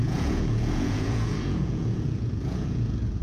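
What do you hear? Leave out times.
Motorcycle engine running and being revved, with a few brief rises in the exhaust note.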